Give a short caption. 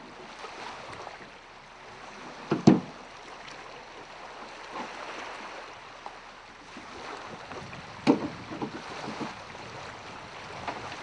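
Wind on the microphone and small lake waves lapping, with a few sharp knocks from a small wooden sailboat's masts and rigging being handled as the masts are stepped.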